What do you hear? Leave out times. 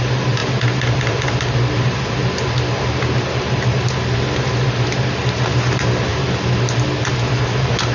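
Small plastic clicks and taps from a toy makeup compact and its pink applicator being handled, scattered and irregular.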